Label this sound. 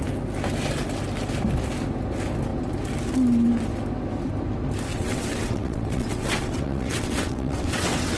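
plastic bag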